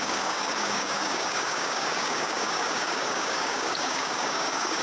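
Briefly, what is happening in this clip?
Shallow rocky stream rushing steadily over stones and small cascades.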